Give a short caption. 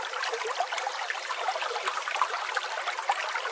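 Forest river flowing steadily: a continuous splashing and trickling of water, with no deep rumble underneath.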